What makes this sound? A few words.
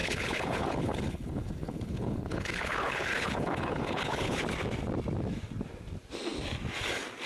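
skis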